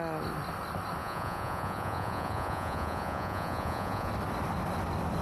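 A vehicle approaching on the road, its road noise rising steadily, over a steady pulsing chirp of crickets.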